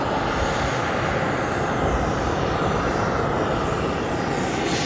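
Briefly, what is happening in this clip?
Small gas turbine of a radio-controlled model jet running at taxi power, a high whine that rises and falls in pitch with the throttle over a steady rushing tone. It grows louder as the jet taxis closer.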